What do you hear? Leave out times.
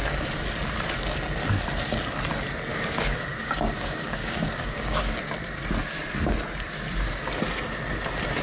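Food sizzling in a pan, a steady hiss with occasional clicks and knocks of utensils.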